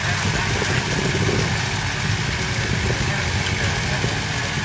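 Claas Arion 440 tractor's 4.5-litre four-cylinder diesel engine running steadily while driving a rotary tedder through cut grass.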